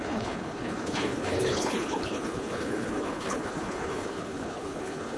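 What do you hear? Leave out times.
A plastic drink bottle being handled.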